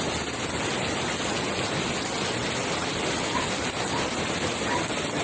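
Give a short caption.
Heavy rain pouring steadily, splashing onto wet pavement and puddles.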